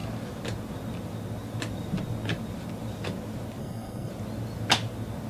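Panini Select football cards being flipped through by hand: faint, irregular clicks as each card is slid off the stack, with one louder click near the end.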